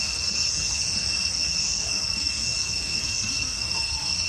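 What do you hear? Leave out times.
Insects in the forest undergrowth chirring: two steady high-pitched tones, with short bursts of rapid pulsing chirps coming and going over them.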